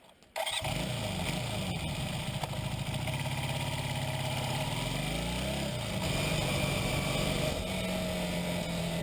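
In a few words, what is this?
motorcycle engine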